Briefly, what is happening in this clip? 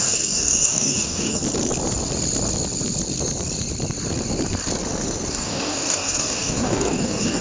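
RC buggy driving on asphalt: a high motor whine that rises and falls with the throttle over a steady rough rolling noise of wheels on the road.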